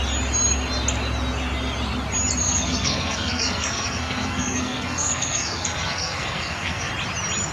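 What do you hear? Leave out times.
Dawn chorus: many songbirds chirping and singing at once, with one short high call repeated over and over.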